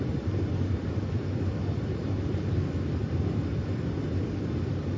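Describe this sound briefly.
Boeing 737-700 heard from inside the cabin during its takeoff roll: the CFM56-7B turbofans at takeoff power make a loud, steady deep rumble through the fuselage.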